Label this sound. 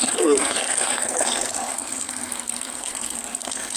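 water tap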